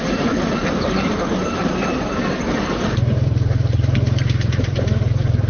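A large flock of white domestic ducks calling all at once in a dense, overlapping chorus. About two and a half seconds in, a steady low hum joins and becomes the loudest sound.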